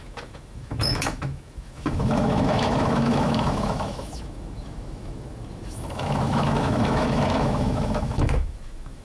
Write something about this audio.
Sound effects > Objects / House appliances
French doors unlock open close
French doors unlock, open and close. Recorded with Zoom H1.
opening, door, sliding, closing, french-door, open, unock, Dare2025-06A, close